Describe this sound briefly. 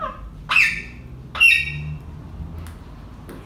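Indian ringneck parakeets calling.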